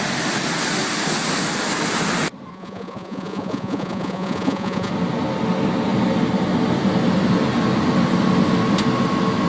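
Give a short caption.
Combine harvester and tractor running while corn is augered into a grain cart: a loud, steady, rushing machinery noise.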